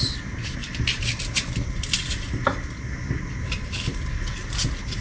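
A kitchen knife scraping and peeling the dry papery skin off an onion held in the hand: light, irregular scratching and crackling ticks.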